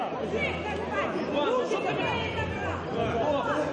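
A crowd of men's voices talking loudly over one another, many at once, during a pushing scuffle at a doorway.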